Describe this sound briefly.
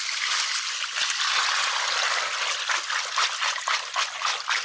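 Water trickling and pouring around live stinging catfish squirming in a wet plastic crate.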